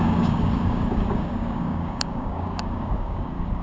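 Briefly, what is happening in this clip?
A CrossCountry Voyager diesel multiple unit runs past close by.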